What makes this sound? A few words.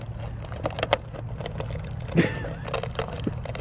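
plastic model plane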